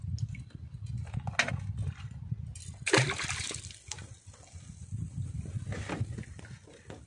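Sea water sloshing and splashing against a small outrigger boat's hull, over a steady low rumble, with a louder rush of splashing about three seconds in and a smaller one near six seconds.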